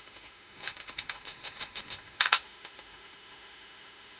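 Light metal clicks and clinks from hand tools and parts as the base of an EQ5 telescope mount is unscrewed: a quick run of about a dozen from about a second in to just past halfway, the loudest near the middle.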